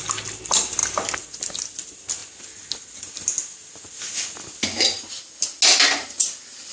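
Hands mixing salt and lemon juice into raw chicken pieces in a bowl, with scattered knocks and clinks of the dishes.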